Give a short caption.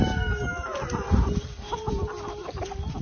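A flock of chickens clucking continuously.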